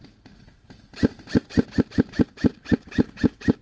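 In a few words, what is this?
airsoft gun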